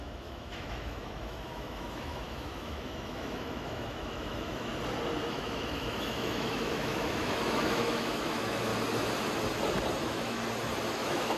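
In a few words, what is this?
subway train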